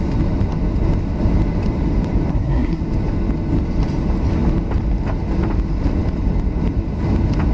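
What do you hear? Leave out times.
Cabin noise of a Boeing 737-800 taxiing: a steady low rumble from its CFM56 engines at taxi power and the wheels rolling on the taxiway, with a faint steady whine above it and a few light knocks.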